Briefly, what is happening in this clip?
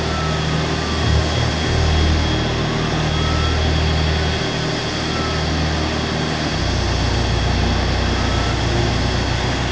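Jet engines of a taxiing regional airliner running at low power: a steady rush with a faint high whine over a low, uneven rumble.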